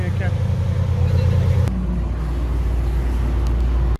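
Lamborghini Aventador SVJ's V12 idling steadily. After a cut about two seconds in, it gives way to a Chevrolet Camaro's engine running with a lower, steady hum as the car rolls slowly.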